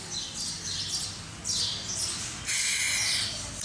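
Café ambience: a steady low hum with faint bird chirps, then a loud hiss lasting about a second near the three-second mark.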